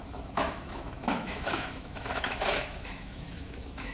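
Cardboard box flaps and a black plastic packaging tray being handled while the box is opened and the tray lifted out: a few sharp clicks and rustles in the first three seconds, then quieter.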